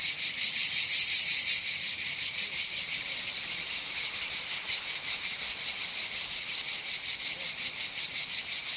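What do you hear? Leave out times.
Cicadas singing: a steady, fast-pulsing, high-pitched chorus.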